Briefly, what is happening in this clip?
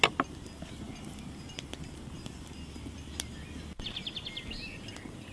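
Large kitchen knife chopping crisp lettuce and bell peppers on a wooden cutting board.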